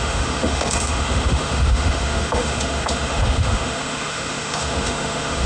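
Scattered light clicks and taps of a small screwdriver and metal parts as a chainsaw is worked on by hand at the bar and chain, over low bumps of handling. The sharpest click comes about half a second in.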